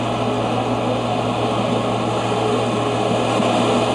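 Steady background hiss with an even low hum underneath, and no distinct event.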